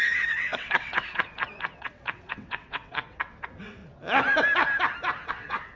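A man laughing hard. It opens with a high squealing wheeze, then a run of quick breathy cackles about five a second, then a second high squealing burst about three and a half seconds in that trails off.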